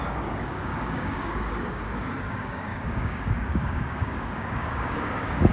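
Wind blowing on the microphone over a steady hum of distant street traffic, with a few low buffets of wind near the end.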